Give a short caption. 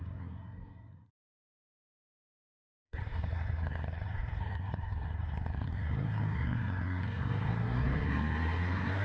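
2007 Buell XB9SX's air-cooled V-twin heard from right beside the muffler while riding.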